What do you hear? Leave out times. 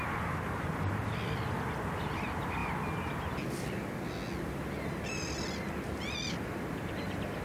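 Wind blowing on the microphone.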